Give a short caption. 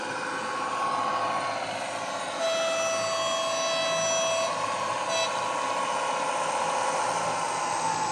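Diesel-hydraulic engine and transmission sound of an ESU BR216 model locomotive, played by its factory-fitted sound decoder through the model's speaker, together with the model running on the track.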